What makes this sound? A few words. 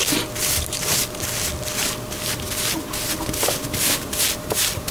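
cat brushing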